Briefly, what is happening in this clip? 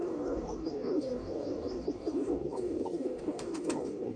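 Several domestic pigeons cooing continuously together, with occasional sharp clicks.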